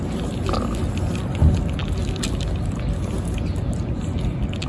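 Cats crunching dry kibble: many small crisp crunches and clicks over a low steady rumble, with one dull thump about one and a half seconds in.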